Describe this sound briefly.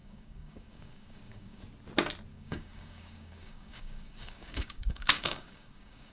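A T-shirt being unfolded and spread out by hand on a wooden table: soft fabric rustling with a few sharp knocks.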